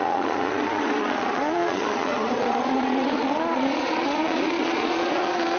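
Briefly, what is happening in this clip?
Several dwarf race cars' motorcycle engines running together, their overlapping pitches rising and falling as the cars accelerate and lift around the track.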